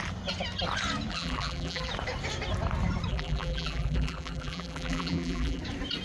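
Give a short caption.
A mixed poultry flock of chickens and young guinea fowl clucking and cheeping, in many short overlapping calls.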